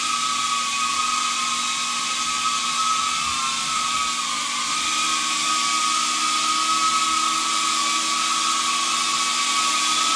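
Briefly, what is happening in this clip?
Tiny whoop micro quadcopter's motors and propellers whining steadily.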